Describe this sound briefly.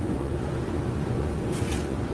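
Room noise: a steady low hum, with scattered light clicks and rustles from small handling movements.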